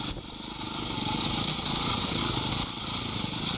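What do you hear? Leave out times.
Enduro dirt bike engine running close to the microphone, its revs rising and falling with the throttle.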